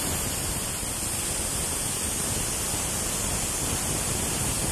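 Stovetop pressure cooker letting off steam through its weighted vent: a loud, steady hiss that cuts off suddenly near the end. It is the cooker's whistle, the sign that it has come up to full pressure.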